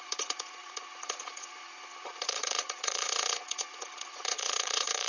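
Scraping and rattling on a glass mason jar of overnight oats: a few light clicks, then two dense rattling stretches about a second long each.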